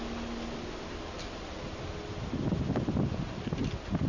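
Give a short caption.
Steady loud rushing noise.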